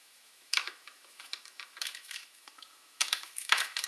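Hands handling plastic over-ear headphones and their cable: scattered small clicks and taps that start about half a second in and come thickest near the end.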